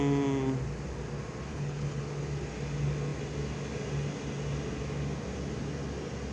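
A man's drawn-out hesitation, 'uhhh', held on one pitch for about a second and a half at the start, then a steady low background hum.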